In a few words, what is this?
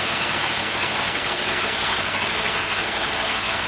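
sawmill engine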